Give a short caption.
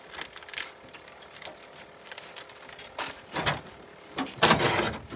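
Scattered knocks, clicks and rustles of fishing gear being handled in a small boat.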